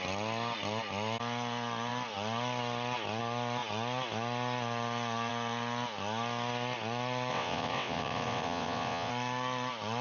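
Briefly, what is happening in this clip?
Two-stroke chainsaw at full throttle ripping a log lengthwise, its engine pitch wavering constantly as the chain loads in the wood.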